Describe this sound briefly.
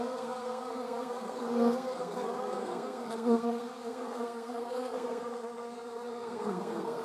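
Wasp buzzing in flight: a continuous wingbeat drone whose pitch wavers as it hovers and darts, with a few brief louder swells.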